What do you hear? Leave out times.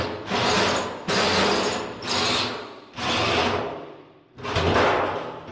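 Drill driving a hole saw through the sheet-steel top of a Chevrolet Chevette fuel tank.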